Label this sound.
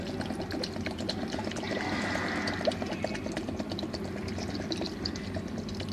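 pouring water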